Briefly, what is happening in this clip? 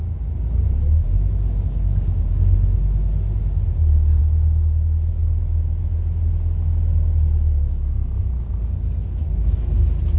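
Scania N230UD double-decker bus with its five-cylinder diesel engine running under way, heard from inside the passenger saloon. It is a deep, continuous rumble that rises and falls as the bus drives.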